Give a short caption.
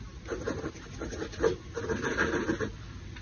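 Pencil scratching faintly on sketchbook paper in short shading strokes.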